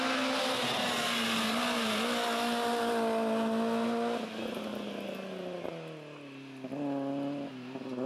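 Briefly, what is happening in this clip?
Peugeot 106 hatchback race car's engine revved hard, its pitch climbing through each gear and dropping at shifts and braking.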